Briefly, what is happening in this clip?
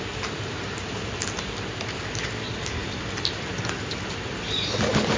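House crows feeding: frequent short sharp taps of beaks pecking grain on concrete and a clay bowl, mixed with wing flaps as birds hop and jostle.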